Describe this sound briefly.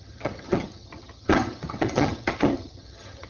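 Metal computer-case side panel clacking and knocking as it is handled and pushed into place, about half a dozen sharp separate knocks.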